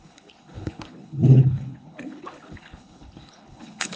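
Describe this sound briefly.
Small boat on calm water: soft paddle splashes and water lapping against the hull.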